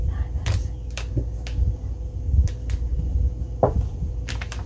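Pen writing on the label of a sterilization pouch: faint scratching strokes and scattered light clicks and taps, irregular in timing.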